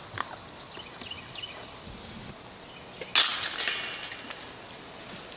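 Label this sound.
disc golf basket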